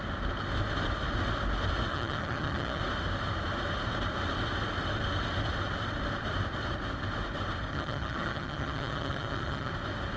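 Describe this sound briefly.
2013 Triumph Rocket 3 Touring riding at a steady road speed, heard from a camera on the bike: a steady rush of wind and road noise over the low running of its 2.3-litre three-cylinder engine.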